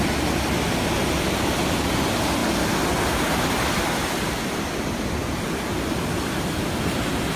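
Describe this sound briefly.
Pacific Ocean surf breaking and washing up a sandy beach: a steady rush of water noise that swells a few times as waves come in.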